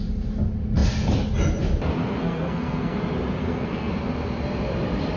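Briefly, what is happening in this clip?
Nuremberg U-Bahn train running along an underground platform as it pulls out, a steady rumble with some wheel squeal.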